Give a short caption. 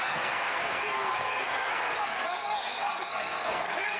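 Basketball game sound in an arena: crowd noise with sneakers squeaking in short chirps on the hardwood court and a ball bouncing.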